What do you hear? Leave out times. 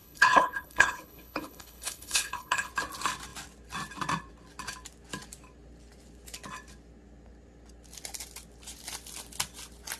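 Kitchen scissors snipping through a grilled jack mackerel's crisp skin and bones on a ceramic plate, with metal blades and tongs clicking and clinking against the plate. The clicks come in quick runs.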